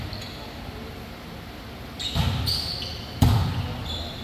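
Volleyball struck by hand once, a sharp smack about three and a half seconds in that echoes in the gym, with short high squeaks of sneakers on the court floor around it.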